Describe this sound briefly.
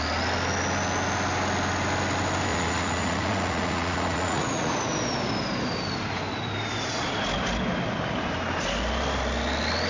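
Heavy turbo-diesel truck engine running hard and changing revs off-road, with a high whistle that rises and falls several times. A few short sharp noises cut in now and then.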